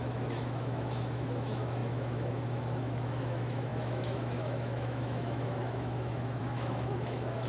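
Beef and chorizo sizzling on a charcoal grill, over a steady low hum and background chatter, with a couple of sharp clicks in the second half.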